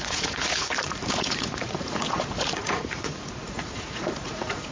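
Vegetable chunks being tipped from a plastic basket into a wok of curry, heard as a scatter of short clicks and crackles, the loudest about a second in.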